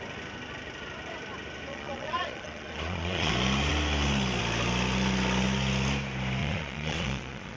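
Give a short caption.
Truck engine revving.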